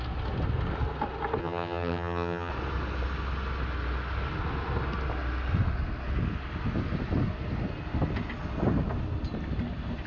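Diesel engine of a Doosan wheeled excavator running steadily as a low hum, with wind buffeting the microphone in irregular low thumps, more so in the second half.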